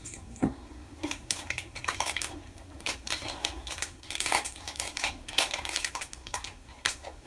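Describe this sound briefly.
Small ceramic cup and dishes set down on a desk with light knocks and clicks.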